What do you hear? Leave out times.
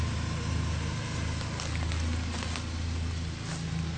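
Kubota ride-on mower's engine and cutting deck running steadily as it mows grass.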